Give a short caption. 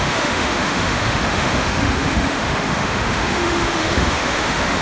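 Shallow stream rushing and splashing over stones, a steady even rush of water.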